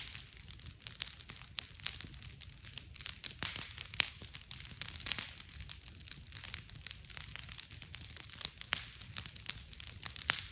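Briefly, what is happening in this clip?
Wood campfire crackling and popping irregularly, with several sharper pops standing out.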